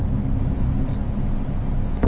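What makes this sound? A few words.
rumble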